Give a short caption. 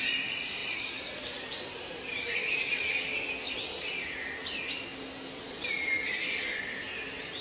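Chorus of many tropical forest birds calling and trilling.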